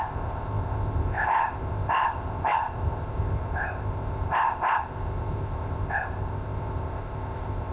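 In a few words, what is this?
dog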